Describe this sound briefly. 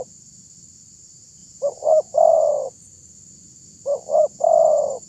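Spotted dove cooing in a steady series.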